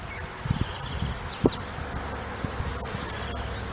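Insects trilling in a steady, high-pitched, finely pulsing chirr, over a low rumble with a few soft irregular thumps.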